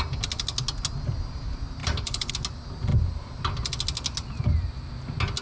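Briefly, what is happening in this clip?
Ratcheting torque wrench tightening the clamp bolt of a Blue Ox BXR2100 gooseneck fifth-wheel adapter down to 45 foot-pounds.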